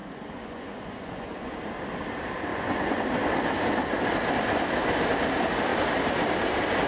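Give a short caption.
Freight train of covered hopper wagons passing, wheels running on the rails.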